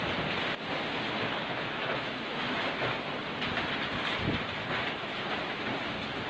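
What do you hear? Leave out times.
Typhoon-force wind and heavy rain lashing a house, rain driving against a louvered jalousie window in a steady rush.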